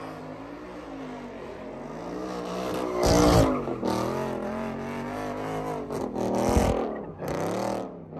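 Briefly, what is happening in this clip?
A Ford Mustang doing donuts, its engine held at high revs with the rear tires spinning and squealing.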